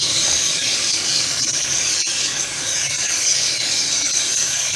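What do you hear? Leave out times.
Oxy-fuel torch flame burning with a steady hiss as it heats brass in a crucible.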